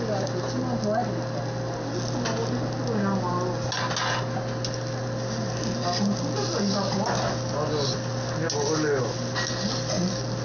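Food sizzling as it fries on a hot flat griddle, with sharp scrapes and taps of a metal spatula against the griddle a few times.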